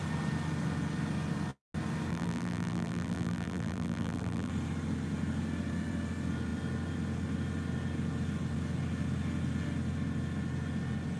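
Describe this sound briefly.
Kubota BX23S compact tractor's three-cylinder diesel engine running steadily while the tractor plows snow with a rear blade.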